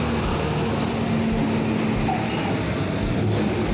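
Tanker truck's engine running, with a steady wash of road and traffic noise and a faint low hum.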